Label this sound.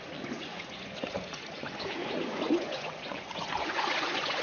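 water splashing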